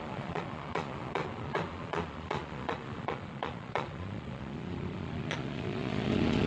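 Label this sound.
cylinder head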